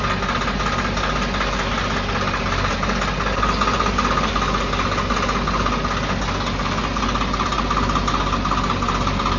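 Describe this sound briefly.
Diesel engines running steadily with a knocking clatter: a JCB 3DX backhoe loader working its arm and bucket as it loads mud into a tractor trolley, with the tractor's engine idling alongside.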